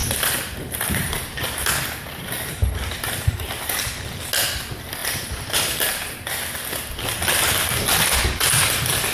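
Nunchucks swung fast through the air: a quick, uneven run of swishes, several a second, with light clicking. A couple of low thuds come about two and a half and three and a half seconds in.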